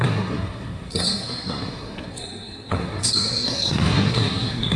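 Basketball dribbled on a hardwood gym floor, its bounces thudding, with short high squeaks of sneakers on the court as players cut and drive. A voice is heard briefly at the start.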